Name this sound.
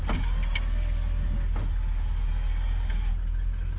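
power window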